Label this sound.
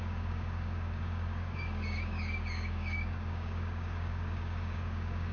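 diesel engine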